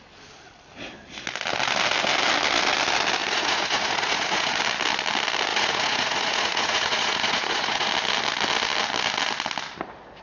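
Ground firework fountain lighting and spraying sparks: a loud, steady hissing with fine crackling that starts about a second in and cuts out shortly before the end.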